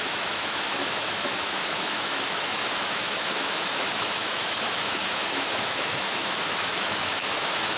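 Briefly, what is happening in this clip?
Steady rain.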